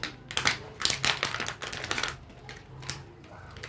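Small plastic doll accessories being handled, with quick clicks and taps, dense in the first half and sparser after.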